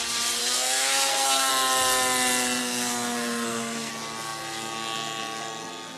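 DLE 60cc twin-cylinder two-stroke petrol engine of a radio-controlled Extra 330 aerobatic model, running in flight and spinning a 23x8 propeller. Its pitch climbs over the first second or so and then slowly sinks. It is loudest about two seconds in and fades toward the end.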